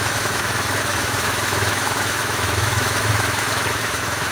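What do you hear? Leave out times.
Motorcycle running steadily while riding, with a constant rushing noise and irregular low buffeting rumbles throughout.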